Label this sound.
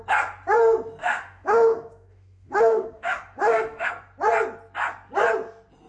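dog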